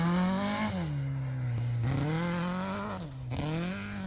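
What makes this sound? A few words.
rally car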